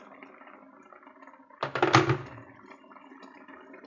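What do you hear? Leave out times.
Mussels simmering in a wok with a little added water, under a steady low hiss.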